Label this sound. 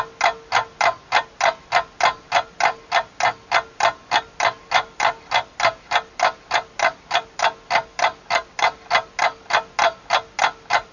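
clock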